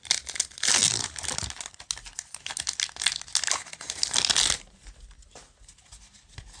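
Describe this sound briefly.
A foil trading-card booster pack wrapper crinkling as it is handled and torn open.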